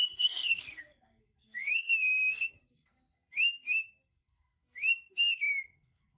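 Caged pet parakeet giving a series of clear whistled calls. Each note rises and then holds a high tone: two longer notes, then two quick pairs.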